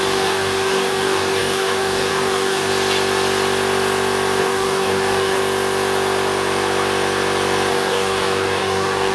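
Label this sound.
angle grinder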